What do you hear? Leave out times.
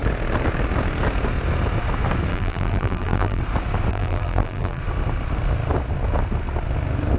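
Peugeot Metropolis three-wheeled scooter under way at road speed: steady wind rumble on the microphone over the hum of its single-cylinder engine, whose pitch rises and falls a little with the throttle.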